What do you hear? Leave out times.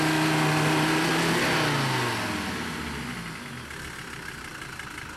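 GAZ-69 off-road special's engine idling.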